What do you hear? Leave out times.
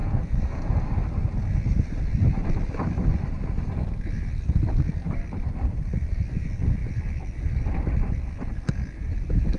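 Mountain bike rolling fast down a dirt singletrack covered in dry leaves: a continuous low rumble of tyres and rattling bike, with frequent small knocks from bumps, under wind buffeting the camera microphone.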